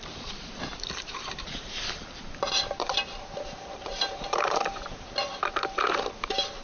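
Irregular clinks, knocks and scrapes of a nonstick frying pan being handled, with chopped onion moved around in it. The pan rings briefly a few times.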